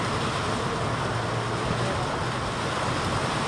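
Rain falling steadily: a loud, even hiss of a downpour, with water running off a roof edge.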